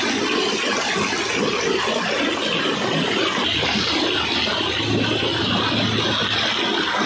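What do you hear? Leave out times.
Small garden fountain jets splashing into a pool, a steady rush of falling water.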